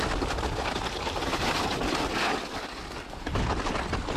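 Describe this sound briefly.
Mountain bike descending a rocky trail: tyres rumbling and clattering over loose stones and gravel, with many small knocks from the bike, and wind buffeting the camera microphone as a heavy low rumble.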